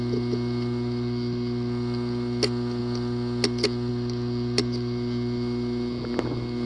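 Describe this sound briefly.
Sample recordings of failing hard disk drives whose disk assembly is physically damaged. First a loud steady buzz with a few sharp clicks.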